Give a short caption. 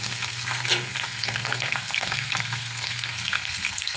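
Chopped green capsicum sizzling and crackling in hot oil in a metal kadai, being lightly roasted, with a slotted spatula stirring the pieces now and then.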